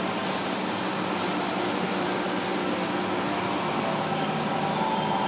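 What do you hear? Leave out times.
Automatic car wash heard from inside the car: water spray hissing against the glass over the steady hum of the wash machinery, the hiss swelling and easing a few times.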